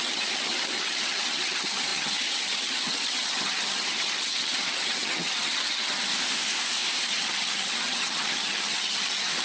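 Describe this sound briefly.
Heavy thunderstorm rain pouring down in a dense, steady hiss that swells a little now and then, with no thunder.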